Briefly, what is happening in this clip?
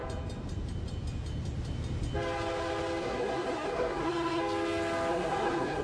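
Diesel locomotive's multi-chime air horn sounding two blasts over the rumble and rhythmic wheel clicks of a moving train. The first blast is short.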